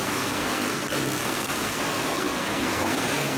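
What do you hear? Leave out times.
Motorcycles riding the vertical wooden wall of a Wall of Death, their engines running continuously with the note rising and falling as they circle.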